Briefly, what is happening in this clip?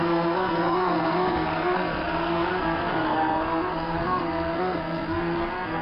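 Radio-controlled model boat's motor running on the water.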